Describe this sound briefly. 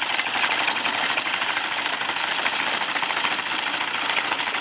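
Horse-drawn, ground-driven sickle-bar mower cutting hay: a dense, rapid clatter of the reciprocating knife and gearing.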